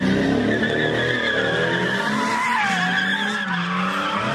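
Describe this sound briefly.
Car doing donuts: tyres squealing and skidding continuously under wheelspin, with the engine revving and its pitch rising and falling.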